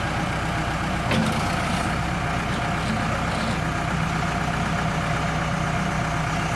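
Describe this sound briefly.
The four-cylinder turbo diesel engine of a 2002 Case 40XT skid steer running steadily near idle.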